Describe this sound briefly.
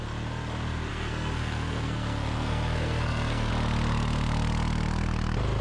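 ATV engine running under way with a loaded tipping trailer in tow.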